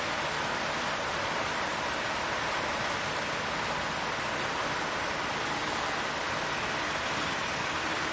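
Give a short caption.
Steady, unbroken wash of noise with a faint steady whine in it, typical of fire engines and their pumps running at a fire scene.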